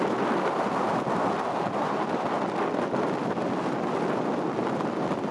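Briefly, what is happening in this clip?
Steady rushing noise of a motorized river pirogue under way through shallow rapids: the outboard motor running under churning water, with wind buffeting the microphone.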